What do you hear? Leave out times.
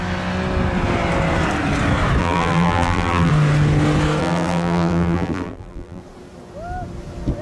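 Front-wheel-drive Toyota Yaris rally cars driven hard on a stage, one after another. Each engine climbs in pitch and drops back as the gears change.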